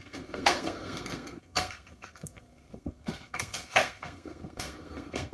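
A few scattered light knocks and clicks, roughly a second apart, over quiet room sound.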